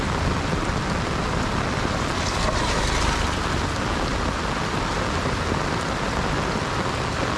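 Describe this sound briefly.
Steady rain falling, a constant hiss with a few sharper ticks of drops here and there.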